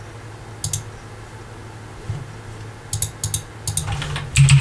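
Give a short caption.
Scattered single clicks at a computer.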